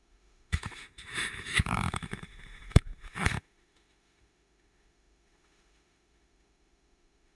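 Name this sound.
fish splashing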